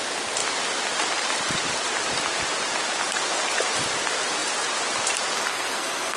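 Steady rain falling on water and wet ground, an even hiss, with two sharp clicks about three and a half and five and a half seconds in.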